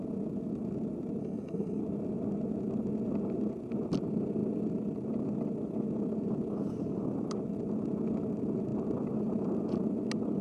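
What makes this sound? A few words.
road noise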